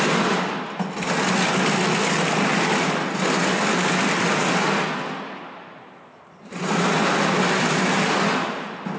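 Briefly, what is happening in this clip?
Homemade tracked robot crawler's drive running with a loud, fast mechanical whir as it moves on its tracks, dying down and surging back up several times as it stops and starts.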